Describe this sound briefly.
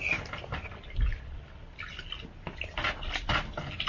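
Potatoes being peeled with a knife over a plastic bowl of water: scraping, sharp clicks and water dripping back into the bowl.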